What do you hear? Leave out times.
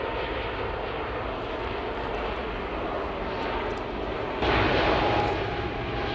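Airbus A220-300 (Bombardier CS300) twin Pratt & Whitney PW1500G geared turbofans at takeoff power during the takeoff roll, a steady jet rush with a faint whine.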